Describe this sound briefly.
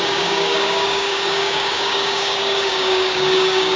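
Hydraulic pump of a radio-controlled model Liebherr R 956 excavator whining steadily at one pitch while the excavator digs.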